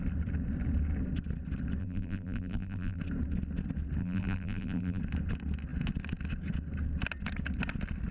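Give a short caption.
A mountain bike running fast downhill on a rocky dirt trail: tyre rumble and frame rattle under heavy wind buffeting on the microphone.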